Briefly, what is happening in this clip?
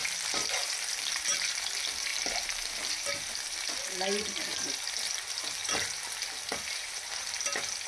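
Sliced onions and green chillies sizzling steadily in hot oil in a metal pot, with a metal spoon clicking and scraping against the pot as they are stirred.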